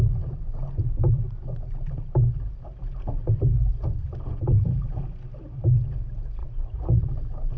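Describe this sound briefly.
Outrigger canoe being paddled at race pace.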